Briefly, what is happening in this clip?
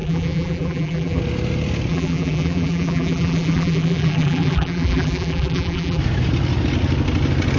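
Engines of tracked military armoured vehicles running loudly as they drive on dirt, in several edited cuts.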